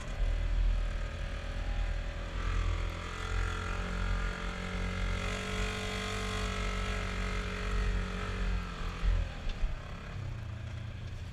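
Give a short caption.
Polaris RZR side-by-side's engine running under throttle.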